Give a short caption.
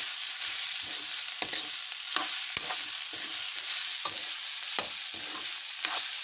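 Fried rice with carrots sizzling in oil in a pan, stirred with a metal spoon.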